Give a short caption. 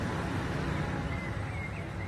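Steady outdoor background rumble and hiss.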